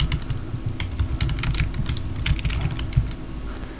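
Typing on a computer keyboard: an irregular run of key clicks as a short line of text is entered.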